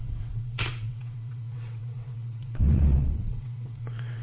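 Steady low electrical hum, with a sharp click a little under a second in and a short muffled thump about three seconds in.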